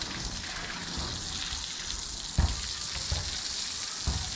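Water from a garden hose spraying onto wet concrete, a steady hiss. A few short, dull thumps break through, the loudest a little over halfway in.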